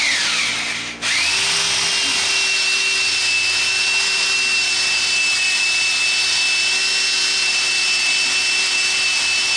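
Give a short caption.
Old electric drill boring into a concrete-block wall, its motor whining steadily at high pitch for a long run.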